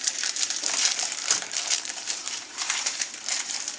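Plastic wrapper of a packet of Jammie Dodger biscuits crinkling and crackling as it is opened and handled, in an irregular run of fine crackles.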